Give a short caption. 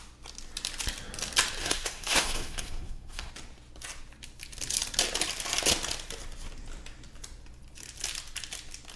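Foil basketball card pack wrappers crinkling and being torn open by hand, in irregular bursts of crackling.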